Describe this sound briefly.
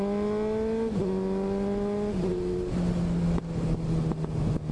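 Motorcycle engine accelerating away and shifting up through the gears. Its pitch climbs.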